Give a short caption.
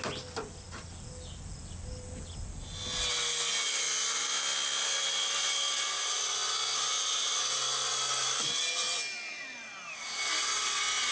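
Ryobi 18V brushless cordless track saw cutting plywood in three passes, its motor winding down in a falling whine after each cut.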